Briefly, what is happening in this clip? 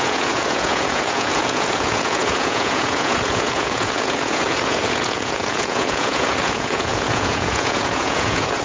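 Heavy rain falling steadily on an umbrella overhead and on a paved road.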